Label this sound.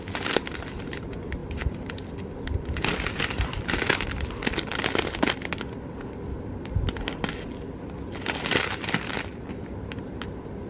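plastic bag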